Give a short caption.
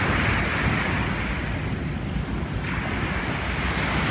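Small waves breaking and washing up on a sandy shore.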